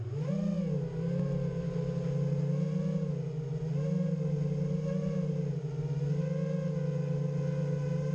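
Electric motors and propellers of a flying FPV drone, heard from its onboard camera: a steady motor whine that rises briefly in pitch about half a second in, then wavers slightly as the throttle shifts.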